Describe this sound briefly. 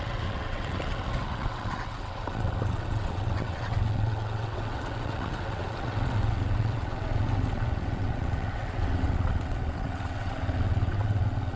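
Off-road 4x4 vehicle engine running, a continuous low rumble that swells louder several times as it works.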